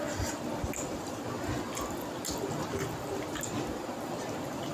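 Fingers mixing and mashing rice with curry on a plate: soft wet squishing with a handful of short sharp clicks.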